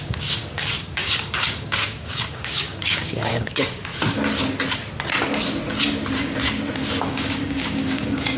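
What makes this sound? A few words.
spatula scraping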